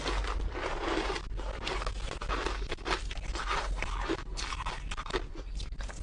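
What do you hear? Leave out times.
Close-miked biting and chewing of frozen crispy ice chunks: a continuous run of crisp, crackling crunches, one bite after another.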